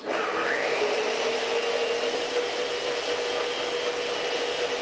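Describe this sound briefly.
Electric stand mixer creaming butter and sugar. After a click.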